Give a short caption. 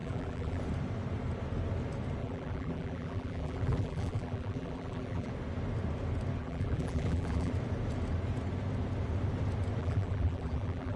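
12-valve Cummins 5.9-litre inline-six turbo diesel running at a steady cruise under the load of a bulldozer on the trailer, heard from inside the pickup's cab as a low, even drone over road noise.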